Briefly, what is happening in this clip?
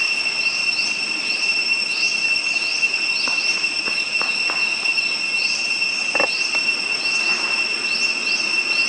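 Forest insects calling.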